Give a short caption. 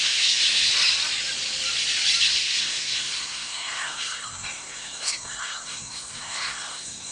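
Many birds giving short calls over a steady hiss of forest ambience.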